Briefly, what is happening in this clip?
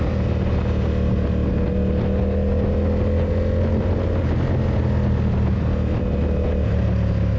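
Ducati SuperSport 939's L-twin engine running under way, its pitch climbing and dropping several times with throttle and gear changes.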